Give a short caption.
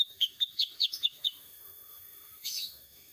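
Black-headed bulbul (kutilang sutra) singing: scattered sharp chirps and quick rattling runs of notes.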